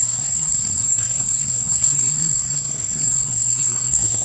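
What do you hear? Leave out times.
Insects shrilling in one steady, unbroken high-pitched tone, with a low rumble beneath.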